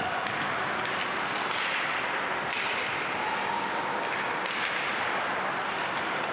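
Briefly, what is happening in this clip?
Ice hockey play in a rink: a steady wash of skates scraping the ice and distant shouting, with several sharp clacks of sticks and puck.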